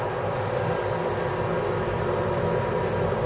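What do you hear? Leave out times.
Steady mechanical drone with several held tones underneath, unbroken and without rhythm.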